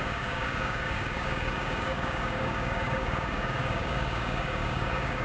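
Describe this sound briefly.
Diesel engine of a JCB backhoe loader running steadily.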